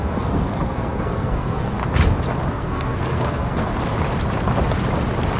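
Wind buffeting the microphone over running water around a drift boat, with scattered light knocks and one louder knock about two seconds in.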